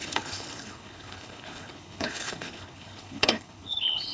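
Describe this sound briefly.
A spoon stirring chili in a Dutch oven.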